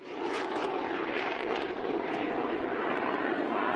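Saab JAS 39 Gripen fighter jet flying a display, its engine noise a steady, dense rush that fades in just after the start.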